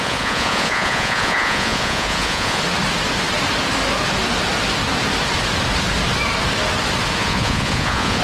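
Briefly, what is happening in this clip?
Heavy rain falling steadily in a dense, even hiss.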